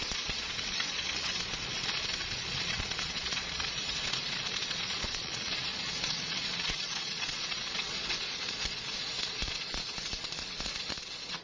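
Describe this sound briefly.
Stick (electric arc) welding on thick steel plate: the arc crackles and sizzles steadily, with a dense run of small rapid pops.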